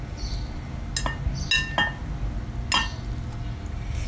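Metal spoon clinking against a ceramic soup bowl as soup is spooned out, about five short ringing clinks between one and three seconds in.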